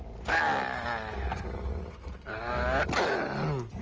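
Yellow Labrador growling playfully, two long drawn-out growls while keeping hold of a plastic bottle in a keep-away game; the second growl falls off near the end.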